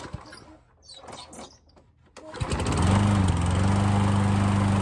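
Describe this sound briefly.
Toro Recycler push mower's small four-stroke engine: a few short pulls on the starter cord.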